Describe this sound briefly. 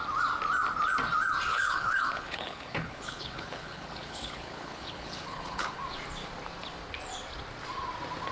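Birds calling outdoors.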